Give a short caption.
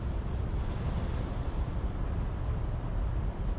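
Wind rushing over a car-mounted camera's microphone while driving, with a steady low rumble of road and tyre noise.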